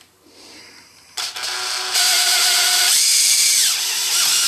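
Power drill boring into aluminium, its motor whine starting about one and a half seconds in, stepping up in speed and loudness about two seconds in, easing off near the end and stopping.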